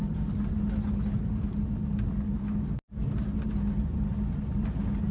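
Airliner cabin noise: the steady roar of the engines and rushing air with a constant low hum, heard from a passenger seat. It cuts out completely for an instant about two and a half seconds in.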